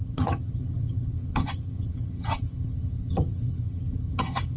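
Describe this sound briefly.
42-inch Hampton Bay Glendale ceiling fan running.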